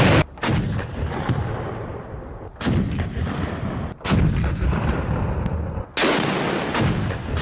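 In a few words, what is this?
artillery gun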